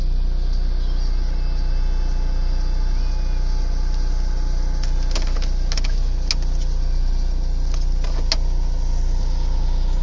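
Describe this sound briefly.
Volkswagen Polo interior: a steady low hum of the car running.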